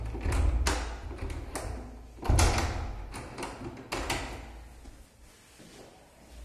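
Wooden door thudding and knocking: a series of dull, heavy thuds, the loudest about two and a half seconds in, each dying away with some echo, fading off over the last two seconds.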